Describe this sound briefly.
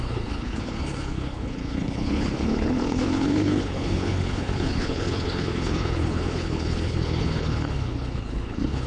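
KTM 530 EXC's single-cylinder four-stroke engine running under way, its pitch rising and falling with the throttle.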